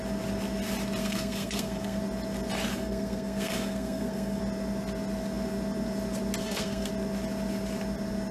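Steady low hum, with faint brushing of coated onion rings being handled and set onto a wire mesh tray, and a small sharp click a little before the end.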